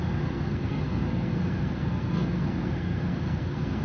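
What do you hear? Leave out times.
Steady low machinery hum aboard a moored tanker, an even drone with a few fixed tones that never changes in level.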